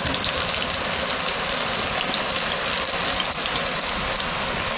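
Gram-flour pakoras deep-frying in hot oil in an aluminium pan, just dropped in: a steady sizzle with many small crackling pops.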